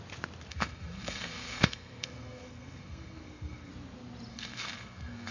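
Scattered small crackles and clicks from a smouldering pile of burning leaves and twigs, with one sharper snap about one and a half seconds in. Dry leaf litter rustles briefly near the end.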